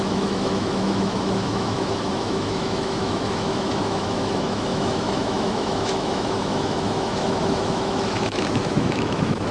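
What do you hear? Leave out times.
Steady roadside hiss and hum on a police dash-camera recording, with one steady low tone.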